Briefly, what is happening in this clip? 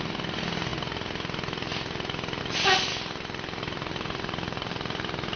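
Lorry's diesel engine running steadily at idle over the steady hiss of rain on a flooded road.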